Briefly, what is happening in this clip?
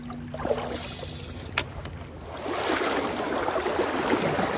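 Shallow trout stream running steadily over riffles and around logs.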